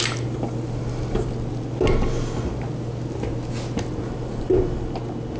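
Stand mixer being handled after mixing: three sharp knocks and clicks as its tilt head is worked and raised with the paddle. The loudest comes about one and a half seconds in, over a faint steady low hum.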